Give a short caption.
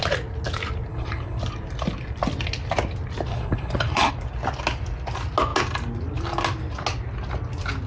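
A Doberman chewing a raw pork bone with meat on it: irregular crunching with sharp cracks, a few much louder than the rest, over a faint steady low hum.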